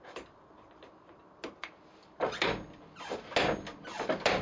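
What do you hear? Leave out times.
Hand hammer striking a red-hot file-steel knife blade on an anvil in a quick, steady rhythm, the anvil ringing with each blow.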